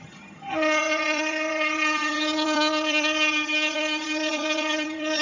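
Horn of an approaching WAG-9 electric freight locomotive sounding one long, steady blast of about five seconds. It starts about half a second in and dips briefly just before it stops.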